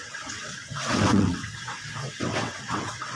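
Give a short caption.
A soaked blanket being hand-washed on a concrete floor: a bar of soap scrubbed over the wet fabric.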